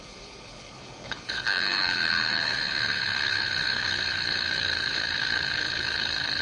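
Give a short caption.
JVC JDE2042M10-1 40MB 2.5-inch hard drive's head actuator seeking rapidly under a seek benchmark, a dense, steady, high-pitched chatter.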